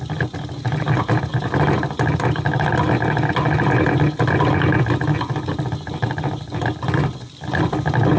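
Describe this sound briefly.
Chinese dwarf hamster running in a plastic exercise wheel, the spinning wheel rattling steadily.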